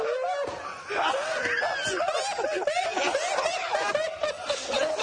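Several men laughing hard together, their laughter overlapping and running on without a break, with high-pitched squeals and cackles.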